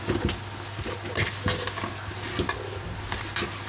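Scattered small clicks and taps of fingers working at the plastic midframe of a Samsung Galaxy Note 2 smartphone during disassembly, with one sharper click about one and a half seconds in. A low steady hum runs underneath.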